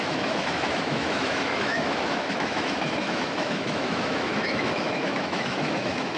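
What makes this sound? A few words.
freight train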